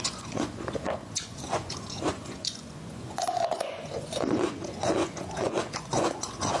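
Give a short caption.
Crunching and chewing of peeled garlic cloves: crisp bites and wet mouth sounds going on throughout.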